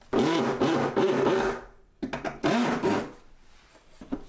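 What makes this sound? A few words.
cordless drill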